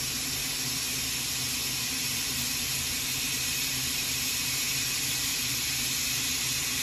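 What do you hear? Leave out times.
CNC milling machine's high-speed spindle running with a small end mill cutting an aluminium part: a steady hiss with faint steady whining tones that barely changes throughout.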